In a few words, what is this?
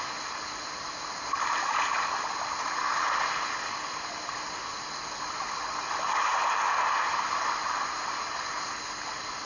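sea waves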